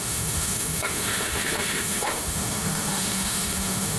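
Brussels sprouts and garlic sizzling in a hot oiled skillet as they are stirred with metal tongs, with a ribeye searing in the skillet beside it. The tongs click sharply against the pan about a second in and again just past two seconds.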